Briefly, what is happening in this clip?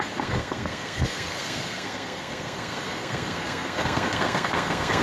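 Strong gusting wind buffeting the microphone.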